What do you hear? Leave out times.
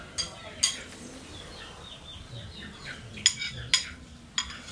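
A series of about ten sharp clinks and knocks at uneven intervals, some in quick pairs.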